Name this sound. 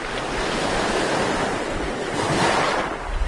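ocean waves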